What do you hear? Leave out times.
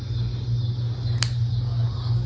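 Small plastic Kinder Joy toy pieces handled and pressed together in the fingers.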